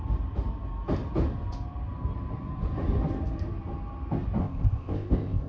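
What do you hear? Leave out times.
Running sound inside a JR E131 series electric train's motor car.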